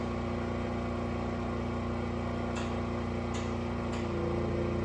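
Portable gasoline generator engine running steadily, with a few light clicks about two and a half to four seconds in. About four and a half seconds in, the engine note shifts and grows slightly louder as the generator takes on a second 1500-watt space heater as load.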